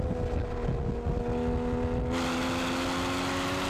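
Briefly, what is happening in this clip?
Porsche 981 Cayman S's 3.4-litre flat-six heard from inside the cabin at racing speed: the engine pitch climbs in several long pulls, each broken off by a drop as the driver lifts or changes gear, over steady road and wind noise.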